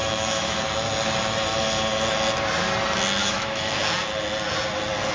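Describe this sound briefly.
50cc mini ATV engines running at steady high revs, a buzzing drone that holds its pitch with little change.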